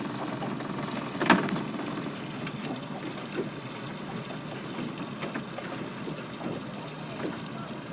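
Choppy lake water lapping and splashing in small irregular slaps, with one sharp knock about a second in.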